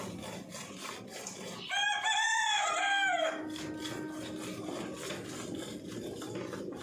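A rooster crows once, about one and a half seconds in, a single call lasting under two seconds that rises and then falls. Underneath, the short repeated squirts of a cow being hand-milked into a steel bucket.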